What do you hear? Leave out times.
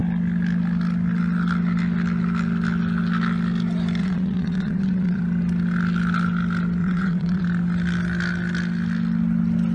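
Small electric motor and gears of a battery-powered Thomas and Friends toy engine whirring with a steady hum as it runs along plastic track.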